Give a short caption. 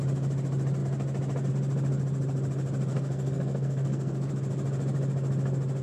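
Helicopter engine and rotor noise heard from inside the cabin in flight: a loud, steady drone with a constant low hum and a faint high whine above it.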